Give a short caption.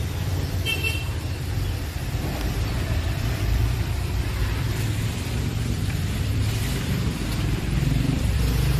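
A motor running with a steady low drone that swells and eases in level.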